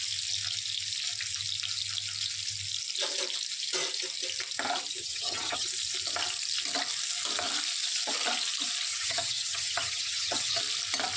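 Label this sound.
frying oil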